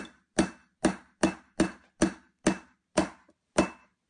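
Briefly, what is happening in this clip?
Claw hammer tapping a roll pin into the hammer pivot of a Jericho 941 (Baby Desert Eagle) pistol frame.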